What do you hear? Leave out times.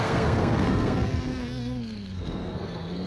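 Brushless motors and propellers of an X550 multicopter, heard from its onboard camera: a steady buzzing whine whose pitch rises and falls as the throttle changes.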